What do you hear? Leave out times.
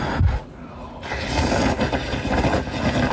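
A person slurping sweet potato glass noodles in hot, sour, soupy broth.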